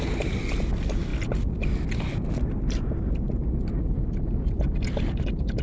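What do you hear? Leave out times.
A puppy eating from a cut-down plastic bottle, making a steady run of small wet licking and chewing clicks over a low rumble.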